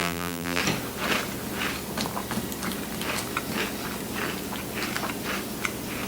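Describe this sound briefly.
Close-up chewing of crunchy Cinnamon Toast Crunch cereal in milk.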